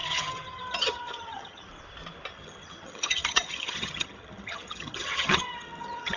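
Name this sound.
lamb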